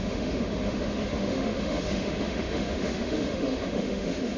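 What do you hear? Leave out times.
Freight cars of a passing manifest train rolling by close at steady speed: a continuous rumble with wheels clacking over the rail joints.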